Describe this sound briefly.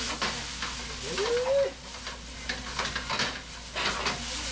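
Rice sizzling in a frying pan on a gas burner while a spatula stirs it, scraping and tapping against the pan again and again.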